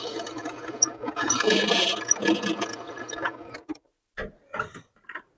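Drill press winding down after being switched off: its motor hum and spindle noise fade away over about three and a half seconds. A few light clicks and knocks follow near the end.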